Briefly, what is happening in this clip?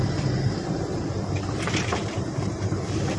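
Shantui SE135 hydraulic excavator's diesel engine running steadily under load as it swings and loads earth into a dump truck.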